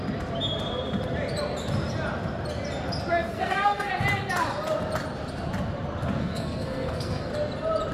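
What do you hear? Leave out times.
Basketballs dribbled and bouncing on a hardwood gym floor during play, with voices calling out and a few short high squeaks, all echoing in a large hall.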